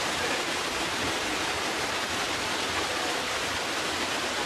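Steady rush of a waterfall's falling water.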